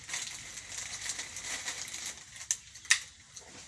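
Electric hair clippers shaving a head down to the scalp, a soft crackling of hair being cut, with two sharp clicks less than half a second apart about three seconds in.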